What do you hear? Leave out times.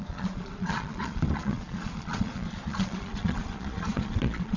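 Plastic lid handled over a hot-spring basin: a run of knocks and clatters.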